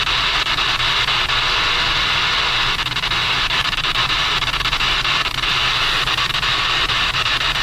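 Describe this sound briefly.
Steady hiss and static from a QFX R-35 pocket radio's small speaker as it is tuned across the shortwave band, with a low hum underneath and occasional faint crackles.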